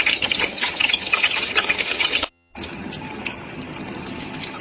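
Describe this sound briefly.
Food sizzling and crackling as it fries in a pot, a dense hiss full of small pops.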